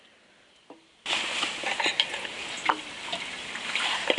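Food frying in a hot pan, a steady sizzle with scattered clicks and scrapes of stirring, starting abruptly about a second in. The pan holds buffalo offal being stir-fried.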